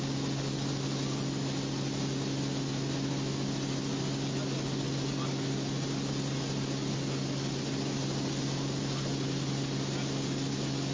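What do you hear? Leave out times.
Steady drone of a small aircraft's engine and propeller heard on board.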